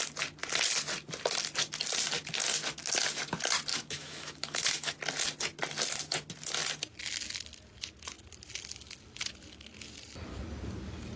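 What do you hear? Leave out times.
A hand squeezing bubbly foam slime in a plastic tub.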